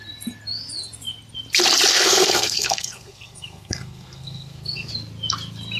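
Water splashing and sloshing in a steel pot as boiled eggs are peeled and rinsed in it: one loud swish lasting about a second, starting about one and a half seconds in, with a few light clicks. Birds chirp faintly.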